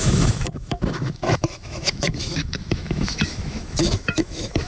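Skis and ski poles working through powder snow: irregular sharp clicks and knocks, a few each second. Wind rush on the camera microphone dies away about a second in.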